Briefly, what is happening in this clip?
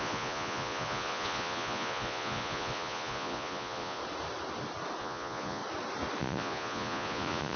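Sea surf breaking and washing up a sandy beach.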